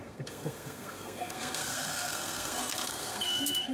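Cinema ticket vending machine running its mechanism with a steady whirr as it processes the cash payment and dispenses. A few sharp clicks come about three seconds in, followed by a short single-pitch beep.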